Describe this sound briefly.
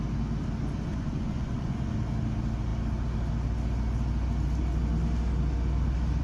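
Cabin noise of a moving city bus: a steady engine drone with road and rattle noise.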